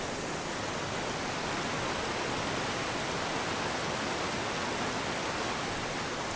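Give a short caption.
Stream water rushing over rocks and down a small waterfall cascade: a steady, even rush of water that swells a little at times.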